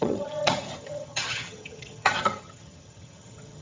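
A metal spatula and ladle knocking and scraping against an aluminium wok while stirring a coconut-milk curry: about five sharp clinks in the first two and a half seconds, some ringing briefly, then quiet.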